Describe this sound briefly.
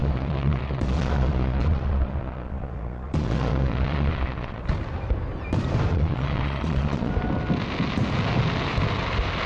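Fireworks display: repeated booms of shells bursting overhead.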